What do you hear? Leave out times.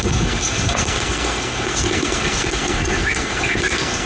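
Crisp rustling and snapping of fresh leaf lettuce as the leaves are handled and pulled apart by hand, with scattered sharp clicks.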